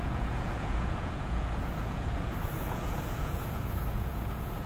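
Steady low rumble of a passing vehicle, with a faint hum above it.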